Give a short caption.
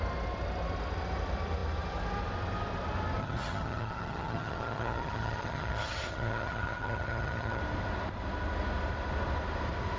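Freightliner Class 66 diesel-electric locomotive approaching with a container freight train, its two-stroke V12 engine running with a steady low rumble.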